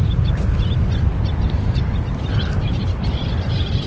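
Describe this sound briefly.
Birds chirping, many short high calls scattered irregularly, over a steady low rumble.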